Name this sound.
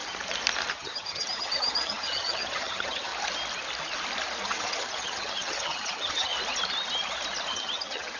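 river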